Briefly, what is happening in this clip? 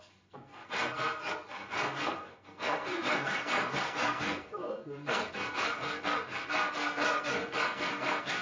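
A saw cutting through a wooden board in several long runs of fast, steady strokes, with brief pauses between runs.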